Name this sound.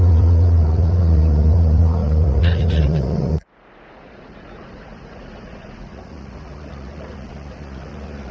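outboard motor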